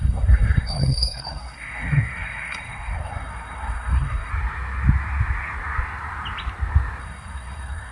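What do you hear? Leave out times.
Shepherd's whistle commands to a working sheepdog.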